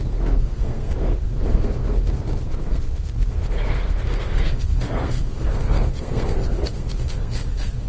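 Metal pin tail of a rat-tail comb scratching across a dandruff-flaked scalp between parted coils of hair: a fine, dry scraping that comes in quick runs, thickest a little past the middle. A steady low hum runs underneath.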